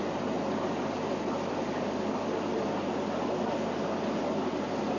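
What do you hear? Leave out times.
Steady, unbroken bubbling and rushing of aquarium aeration: an airlift filter and air pumps running, with a low hum underneath.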